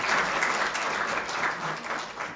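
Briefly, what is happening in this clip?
Audience applauding.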